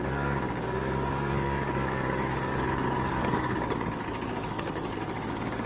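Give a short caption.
Yamaha BWS scooter's two-stroke engine running.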